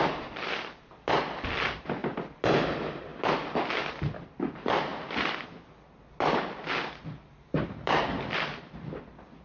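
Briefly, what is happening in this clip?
Fireworks going off in quick succession.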